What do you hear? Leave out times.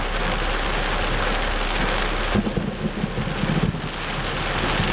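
Heavy rain pouring down in a steady hiss.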